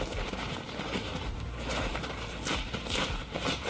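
Paper towel rustling as it is handled, then torn in several short rips in the last second and a half.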